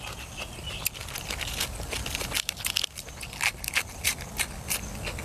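Close-miked crunchy chewing: a person eating crisp food, with many short crackles and crunches through the whole stretch over a steady low rumble.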